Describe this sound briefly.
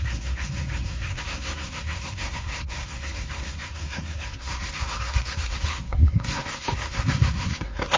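Bristle wheel brushes scrubbing a soapy, wet alloy wheel in rapid back-and-forth strokes, giving a steady wet scratching and rubbing sound.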